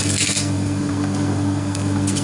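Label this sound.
garlic press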